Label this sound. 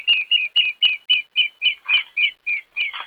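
bird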